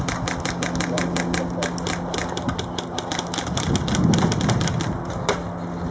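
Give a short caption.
Airsoft guns firing.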